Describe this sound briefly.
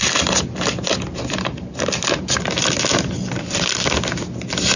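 Thin clear plastic sleeve crinkling and rustling in the hands as it is worked open around a plastic tail comb, in irregular crackles.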